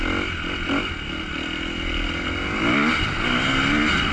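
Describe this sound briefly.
Motocross bike engine, heard close up from the bike as it is ridden hard, revving up again and again as the rider accelerates out of turns and up hills.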